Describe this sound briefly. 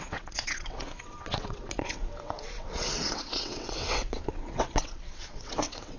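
Close-miked eating: biting into and chewing large pan-fried dumplings, with crunchy bites and many wet, irregular chewing clicks.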